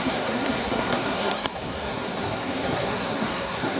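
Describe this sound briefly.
Herd of cattle wading through floodwater: continuous splashing and churning of water.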